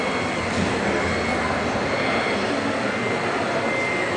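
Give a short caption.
Steady background babble of a crowded exhibition hall, with a faint high whine that comes and goes.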